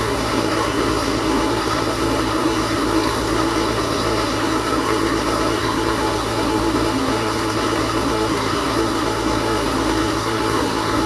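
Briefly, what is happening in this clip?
Built-in air compressor of a JFEGWO 6000A jump starter running steadily while inflating a car tyre through a hose on the valve. It makes a constant motor hum with a buzzing drone.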